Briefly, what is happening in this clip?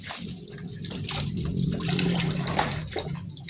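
Kitchen tap water running and splashing into a stainless steel sink as dishes and utensils are rinsed under the stream.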